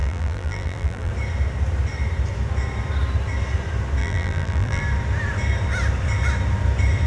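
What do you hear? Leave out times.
Amtrak Genesis diesel locomotive approaching with its passenger train, its low rumble building steadily as it nears.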